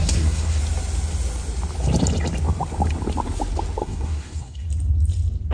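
Broth simmering in a large pot, with small bubbling pops over a low steady hum. Near the end, water is poured from a glass jug into a potted plant.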